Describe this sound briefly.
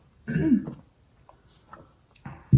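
Close-up chewing and mouth sounds of people eating steamed momo dumplings, with sips from glasses and a few short low throat sounds between bites.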